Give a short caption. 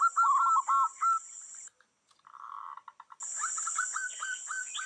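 Zebra doves (perkutut) cooing, their rapid staccato trilled coos following and overlapping one another over and over.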